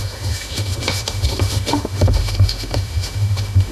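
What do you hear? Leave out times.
Scattered light clicks and knocks of parts being handled at a motorcycle's handlebars and fork top, over a low, uneven hum.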